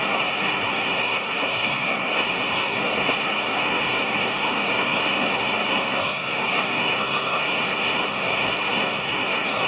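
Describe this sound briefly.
Steady rushing of a river in high flow, pouring over a weir and through white-water rapids.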